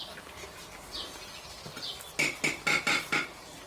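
Metal knife and fork clinking against dishes, five quick ringing clinks a little past midway. A bird chirps faintly, a few short calls falling in pitch.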